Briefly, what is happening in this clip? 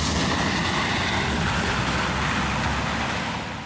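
A vehicle driving through floodwater.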